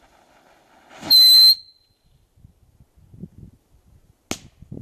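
A small firecracker buried under a light layer of sand: its fuse hisses, then about a second in it goes off in a loud half-second burst with a shrill high tone. A single sharp crack follows near the end.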